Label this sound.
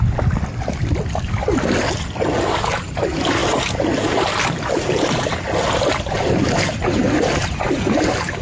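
wading footsteps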